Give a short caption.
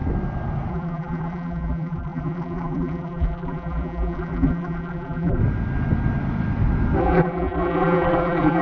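Approaching freight train led by a GE ES44AC-H (Tier 4 GEVO) diesel locomotive, its rumble growing louder as it nears.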